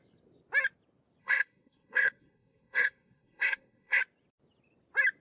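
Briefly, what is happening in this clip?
Pied avocet calling.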